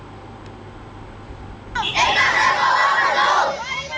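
A large crowd of schoolchildren chanting a slogan together, loud and in unison. It starts about halfway through, after a stretch of low background noise.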